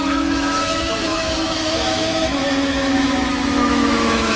Silverstone Circuit, Towcester, UK - british motorcycle grand prix 2019 ... moto two ... fp1 contd ...
british motorcycle grand prix 2019 ... moto two ... fp1 contd ... some commentary ... lavalier mics clipped to bag ... background noise... the disco from the entertainment area ...
East Midlands, England, UK